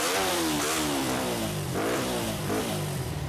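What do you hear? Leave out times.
Bored-up 220 cc Yamaha Xabre single-cylinder four-stroke engine revved by hand through a custom exhaust. It gives a series of quick throttle blips, each rising and falling in pitch.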